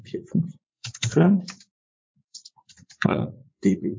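Computer keyboard being typed on in short quick runs of keystrokes as hexadecimal values are entered, with soft speech between the runs.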